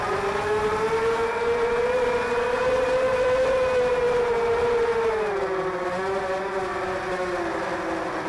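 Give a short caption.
Whine of a camera drone's electric motors and propellers heard from on board, steady but drifting up and down in pitch several times as the motor speed changes.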